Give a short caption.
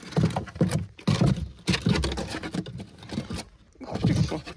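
Rabbits scrabbling and thumping on the wooden floorboards of a hutch while being grabbed by hand, in several irregular bursts of knocks and scratching.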